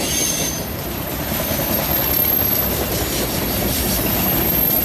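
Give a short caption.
Freight cars rolling past on a curve: a steady rumble and rattle of steel wheels on the rails.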